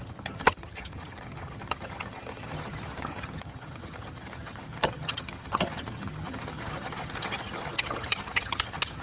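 Spoons clicking and scraping on plates as people eat: scattered sharp clicks over a low, steady hiss. At the start, a pot of curry simmering.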